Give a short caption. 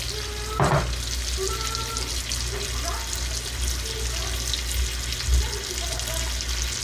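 Ribeye steak frying in butter and oil in a cast iron skillet: a steady crackling sizzle.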